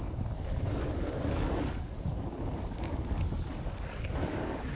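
Wind buffeting the camera microphone while snowboarding downhill, with the hiss and scrape of the snowboard's edges on packed snow rising and falling as it turns.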